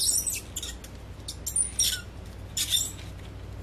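Countersink bit turned by hand, scraping into a screw hole in a clear Lexan plastic plate: three short scratchy strokes, one with a brief high squeak. It is cutting the countersink a turn or two at a time so the screw head will sit flush.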